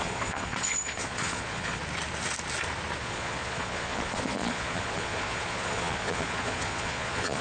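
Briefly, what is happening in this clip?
Scattered light metallic clinks and taps of hand tools against a car's rusty front suspension parts as a nut is put back on by hand.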